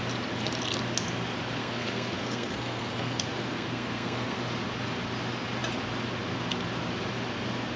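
A pot of canjica (hominy corn) in caramel and milk boiling on the stove: a steady bubbling with a few small scattered pops.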